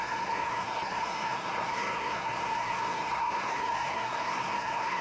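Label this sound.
lathe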